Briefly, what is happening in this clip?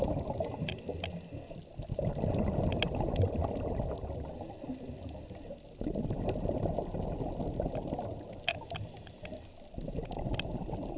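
Scuba regulator breathing underwater.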